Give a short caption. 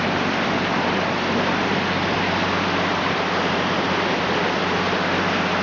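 Steady rush and churn of floodwater pushed aside by a Nissan Patrol's body and wheels as it wades through deep water, with the engine's low, even hum underneath.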